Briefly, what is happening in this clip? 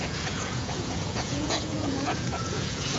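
Dog giving a few short, low whines and snuffles while being petted, with rustling and clicks from a hand moving over its fur and the phone being handled.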